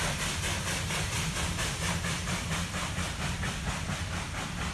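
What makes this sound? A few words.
steam locomotive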